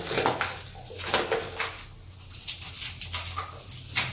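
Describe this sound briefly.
The paper lid of a cup soup being peeled back from the cup by hand: a string of short crinkling, tearing scratches.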